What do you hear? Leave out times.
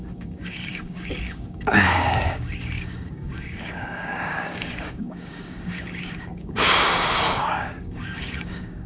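A man breathing hard.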